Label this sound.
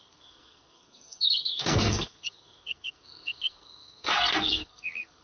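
birds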